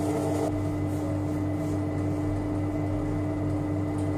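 Silvercrest Monsieur Cuisine Connect food processor starting up and running at low speed (speed 2), stirring milk and sugar in its steel bowl: a brief louder rush for the first moment, then a steady motor hum with a low whine.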